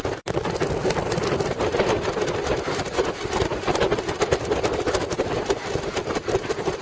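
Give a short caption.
Steady road and engine noise of a moving car, heard from inside the cabin.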